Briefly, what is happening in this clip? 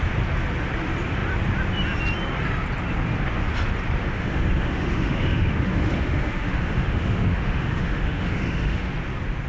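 Outdoor ambience.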